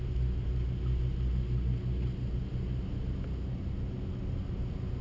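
Steady low rumble with no clear events.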